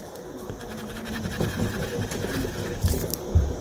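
Wax crayon scribbling on paper, a faint scratchy rubbing with a few soft knocks, as a small swatch box is coloured in.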